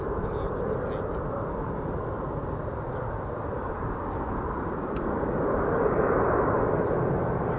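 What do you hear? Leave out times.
Boeing 787-10 Dreamliner's jet engines on final approach, a steady rushing drone that slowly grows louder as the airliner comes in low.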